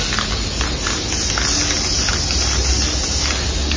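Aerosol can of Brillo Nu-Life Color Renew leather colour spray hissing in one steady, continuous spray.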